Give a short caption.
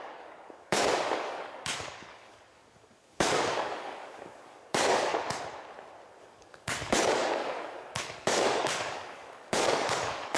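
Consumer firework batteries (cakes) firing a long string of shots, each a sharp bang that trails off.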